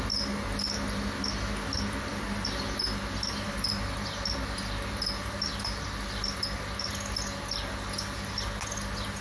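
Captive crickets chirping in a glass terrarium: short, high chirps repeating roughly twice a second, over a low steady hum, with a couple of faint ticks.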